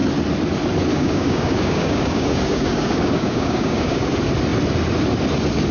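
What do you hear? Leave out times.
A freight train of autorack cars rolling past at close range, a loud steady rumble of steel wheels on the rails.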